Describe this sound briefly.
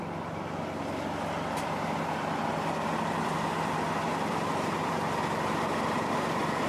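Kenworth T660 semi-truck's diesel engine idling steadily.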